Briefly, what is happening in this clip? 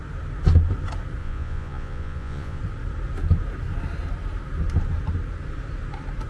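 Scattered clicks and knocks of a hard plastic drive housing being gripped and pried at to open it.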